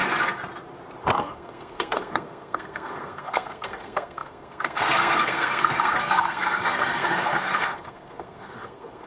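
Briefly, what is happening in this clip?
Electric flexible-shaft drain-cleaning machine running, its spinning cable rattling inside a blocked drain pipe as the clog is being cleared.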